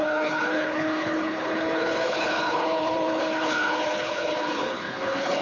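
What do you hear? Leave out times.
Racing car engine running at high revs, a sustained note that dips and climbs again in pitch a few times as it changes speed.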